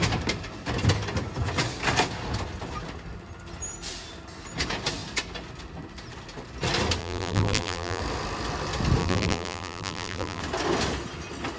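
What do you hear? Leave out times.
Automated side-loader garbage truck at work: the diesel engine runs under load while the hydraulic arm lifts and dumps carts, with repeated clanks and bangs of the carts and trash dropping into the hopper.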